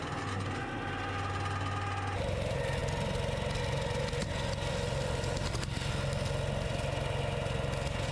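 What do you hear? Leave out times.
TYM 754 tractor's diesel engine running under load while its front-mounted Lane Shark hydraulic brush cutter spins, chewing through dry grass. A steady mechanical drone.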